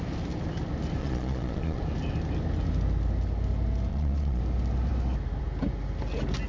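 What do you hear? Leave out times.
A car cabin's steady low road and engine rumble while driving on snowy roads.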